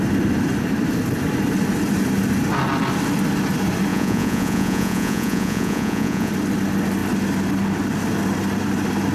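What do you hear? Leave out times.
Kubota DC70 combine harvester running steadily, a continuous loud machine drone with a constant low hum.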